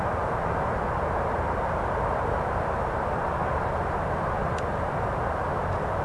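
Steady outdoor background noise: an even rush with a low hum beneath it, unchanging throughout, with one faint tick about four and a half seconds in.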